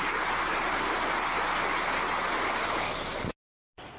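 Steady rushing of flowing floodwater, cutting off suddenly near the end.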